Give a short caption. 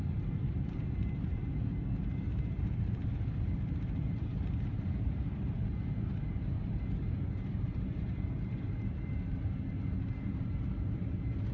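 Steady low rumble inside the cabin of a four-engined Boeing 747-400 taxiing.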